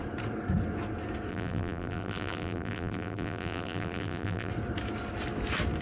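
A sharp thump about a fifth of half a second in and a smaller knock about half a second in, then faint scattered ticks of a small dog's claws on a wooden deck over a steady background hiss.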